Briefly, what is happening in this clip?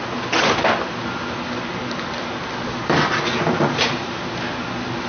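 Four sharp clicks and knocks of small glass nail-product bottles and their brush caps being handled and set down on a desk.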